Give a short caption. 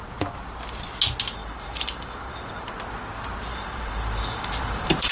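Scattered small metallic clicks as a power steering hose and its spring clip are handled with pliers.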